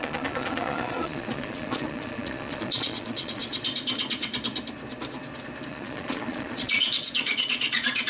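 Metal lathe running with a steady hum as a sharp tool faces the hacksawn end of a brass bar held in a three-jaw chuck. Two spells of cutting, about two and a half and six and a half seconds in, add a rapid, even, high-pitched rasp.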